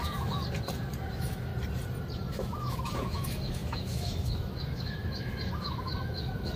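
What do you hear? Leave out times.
Birds calling outdoors: short curling calls come in clusters throughout, over a rapid run of small high chirps and a steady low rumble.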